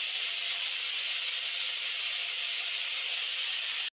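Steady hiss of wet half-boiled rice steaming and sizzling in a hot aluminium kadhai as its excess water boils off. The hiss cuts off abruptly near the end.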